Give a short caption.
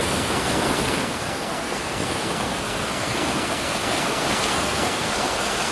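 Ocean surf washing onto a sandy beach.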